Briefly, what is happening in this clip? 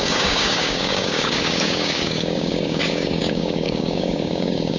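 Two-stroke chainsaw running steadily.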